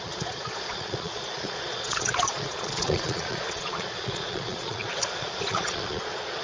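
Small sea waves lapping and sloshing against a camera held at the water's surface, with scattered little splashes and a brief cluster of them about two seconds in.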